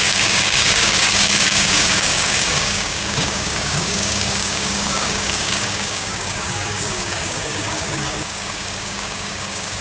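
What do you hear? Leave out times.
Diced chicken and garlic sizzling in hot oil in a non-stick wok, stirred with a spatula.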